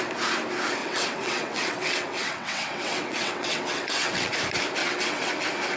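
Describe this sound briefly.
Large flat spalter brush scrubbing tinted varnish over a plastered wall.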